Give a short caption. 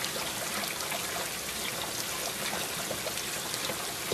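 Running water splashing steadily, a continuous rush with no pauses.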